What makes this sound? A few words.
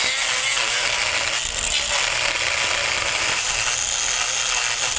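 angle grinder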